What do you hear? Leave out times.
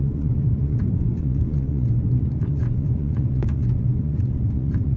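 Steady low drone of an Airbus A330-300's Rolls-Royce Trent 700 engines heard inside the passenger cabin from a window seat, with a few faint ticks from the cabin.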